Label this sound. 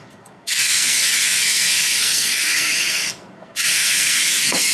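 spray can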